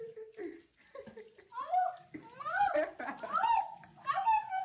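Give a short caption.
A person's voice in long, gliding, sung-like notes without clear words, over water splashing in a bathroom sink.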